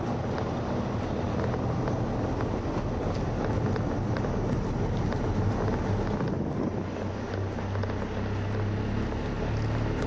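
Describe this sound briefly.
Audi TT's engine and tyre/road noise heard from inside the cabin while driving on a race circuit, the engine note shifting up and down in pitch several times with throttle and gear changes, with some wind noise.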